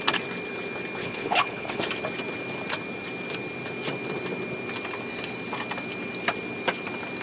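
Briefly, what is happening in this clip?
Aerosol spray can of Krylon ColorMaxx clear acrylic sealer hissing in passes over a tabletop, with scattered light clicks and taps.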